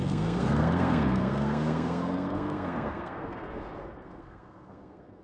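Porsche Panamera E-Hybrid accelerating away, its engine note rising in pitch, dipping briefly about half a second in, then rising again until about two and a half seconds in. The engine and tyre noise then fade as the car draws away.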